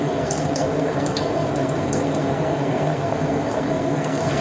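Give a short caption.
Rice-flour vadas frying in hot oil in a pan: a steady sizzle with small crackles and pops.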